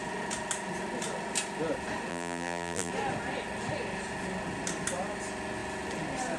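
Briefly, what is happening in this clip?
Indistinct voices talking quietly over a steady machine hum made of several held tones.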